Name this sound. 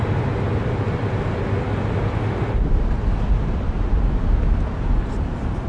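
car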